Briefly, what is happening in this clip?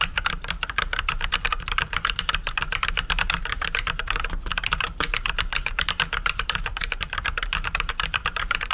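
Steady, fast typing on an Archon AK87 hot-swap mechanical keyboard fitted with unlubricated Everglide Red 67 g linear switches with switch films and white PBT keycaps.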